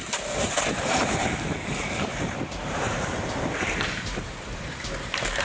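Skateboard wheels rolling over concrete, a steady rumble with a few light clicks and knocks, and wind buffeting the microphone.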